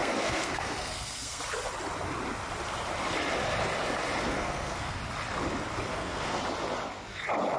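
Small waves breaking and washing up over a sandy beach, the rush of water swelling and fading in turn, with a louder surge near the end.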